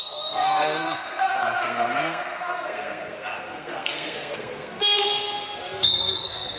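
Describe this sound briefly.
A basketball dribbled and bouncing on a hardwood court, with sneakers squeaking and players calling out, all echoing in a large, nearly empty arena.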